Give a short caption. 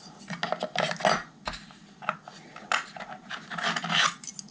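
Old metal buckles clinking and scraping against a plastic compartment organizer tray as a hand picks one out: a run of irregular clicks and short rattles.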